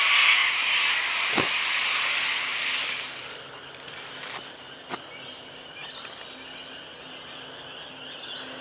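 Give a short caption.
Outdoor bushland ambience.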